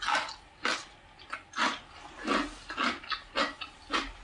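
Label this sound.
chewing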